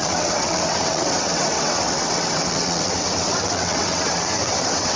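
Steady outdoor ambience: an even, high hiss with faint distant voices near the start.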